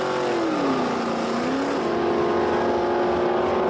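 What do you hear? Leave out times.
Drag-racing muscle car V8s at the starting line, loud and rough.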